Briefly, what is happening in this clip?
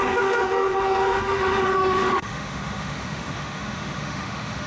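Vehicle horns sounding together in several steady pitches.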